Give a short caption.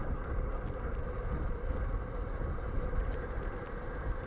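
Wind rushing over a bicycle-mounted camera's microphone, with steady road and tyre noise from a bike riding along.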